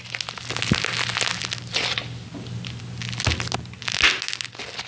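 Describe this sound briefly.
Light, airy slime squeezed and poked by hand, making an irregular crackling of small pops and squelches as trapped air bubbles burst: the slime's bubbling noise.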